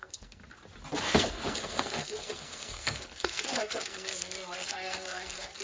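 Plastic wrap on a pair of headlight assemblies crinkling and rustling with small clicks as they are handled in a cardboard box, starting about half a second in after a short quiet spell.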